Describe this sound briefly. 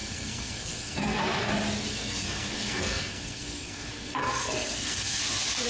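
Ground dried red chilli paste, garlic and ginger frying in hot oil in a pan: a steady sizzle, stirred with a spoon.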